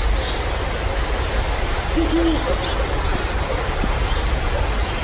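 Steady low wind rumble on the microphone, with one short, low, flat hoot from a bird about two seconds in and a few faint high chirps.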